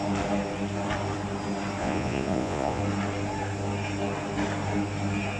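Electric arc furnace in operation, its graphite electrodes arcing on the steel charge: a loud steady hum with a rasping noise over it and a few sharp crackles.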